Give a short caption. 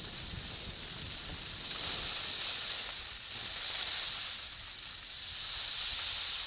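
Skis hissing over packed snow on a downhill run, mixed with wind rushing over the goggle camera's microphone.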